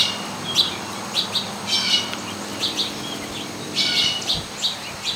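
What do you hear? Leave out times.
Small songbirds chirping.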